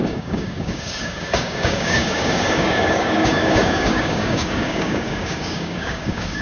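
Freightliner Class 66 diesel-electric locomotive running light past at close range, its two-stroke EMD V12 engine running. A few clicks of the wheels over rail joints come through as it goes by.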